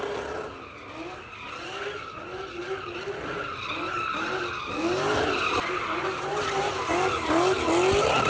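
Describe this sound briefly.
A car doing donuts.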